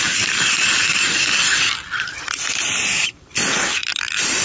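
Aerosol can of Rust-Oleum 2X gloss black spray paint hissing in spells as it coats ceramic tiles, with short breaks about two seconds in and again about three and a half seconds in.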